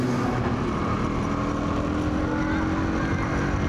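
KTM 200 Duke's single-cylinder engine running as the motorcycle rides along, its pitch rising slowly as it gathers speed.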